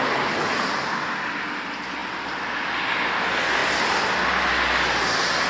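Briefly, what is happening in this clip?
Road traffic noise.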